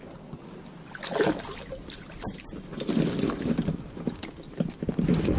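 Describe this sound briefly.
Small inflatable PVC boat being boarded and pushed off with a rod and oar in hand.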